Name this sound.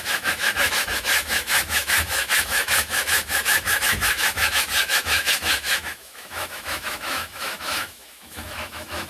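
hand saw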